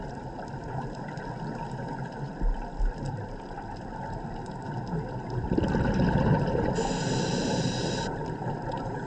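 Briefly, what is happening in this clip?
Scuba regulator breathing heard underwater.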